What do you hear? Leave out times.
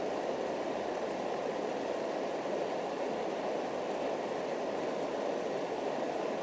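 Steady, unchanging rushing noise, heaviest in the lower middle of the range, with no rhythm or swells: the masking noise bed of a subliminal affirmation track.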